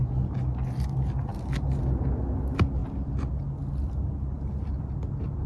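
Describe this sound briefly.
Close-miked chewing and biting of rotisserie chicken, with scattered small crunches and wet clicks, over a steady low hum.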